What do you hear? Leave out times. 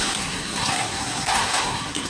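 Horse-drawn hay baling rig at work: the forecart engine runs steadily, driving an inline small square baler whose plunger and mechanism keep up a continuous fast clatter.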